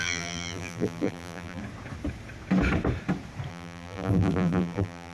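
A raccoon kit's short, high chittering cry at the start, then two sharp knocks and two bursts of bumping and scraping inside a fiberglass boat, from the man prodding at the hiding raccoon kits with a pole.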